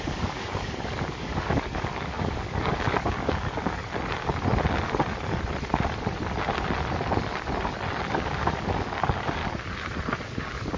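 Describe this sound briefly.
Strong wind buffeting the microphone: a gusty rumble with crackling, over the wash of ocean surf breaking on the beach.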